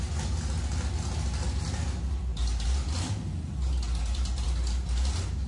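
Squarebody Chevy pickup's 305 V8 running at low speed, a steady low rumble as the truck is driven slowly.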